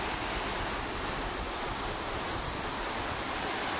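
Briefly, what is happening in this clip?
Water overflowing the face of a concrete dam spillway, a steady, heavy rushing.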